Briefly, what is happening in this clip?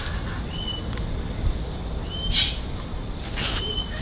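Cockatoos and parrots calling.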